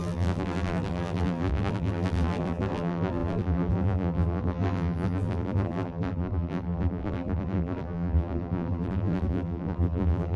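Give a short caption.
Wind buffeting the microphone aboard a speeding jet boat: a loud, steady rush with the boat's engine and rushing water under it.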